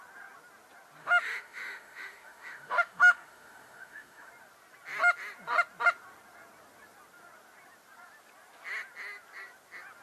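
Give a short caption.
Geese honking: scattered calls.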